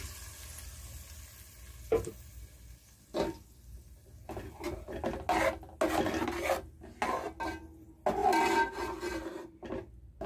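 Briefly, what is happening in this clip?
Wet ground masala paste sizzling as it hits hot oil and fried onions in an aluminium pot.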